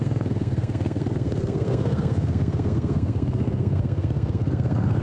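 Motorcycle engine running steadily, a rapid, even putter of firing pulses.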